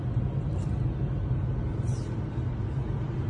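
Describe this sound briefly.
Steady low background rumble.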